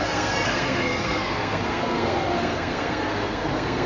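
Busy shopping-mall ambience: a steady low hum with the indistinct chatter of shoppers echoing in a large hall.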